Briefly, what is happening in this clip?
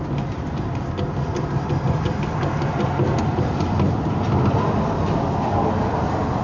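A steady low rumble throughout.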